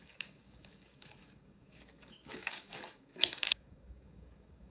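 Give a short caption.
Hands squishing, stretching and folding a translucent red slime, making irregular sticky crackles and pops.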